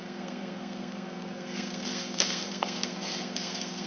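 Steady low background hum, with scattered light clicks and crackles from about two seconds in, typical of dry roasted red chilies and curry leaves being handled as their stems are picked off.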